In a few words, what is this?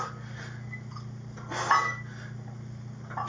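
breathing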